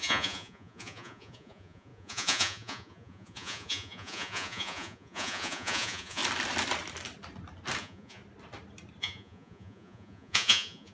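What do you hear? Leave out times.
Clear plastic zip bag crinkling as small metal planer parts and a T-handle wrench are taken out of it, with a few sharp clacks as the metal pieces are set down on a hard tabletop.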